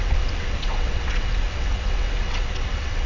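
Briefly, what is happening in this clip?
A low, steady hum with a few faint, scattered clicks over it.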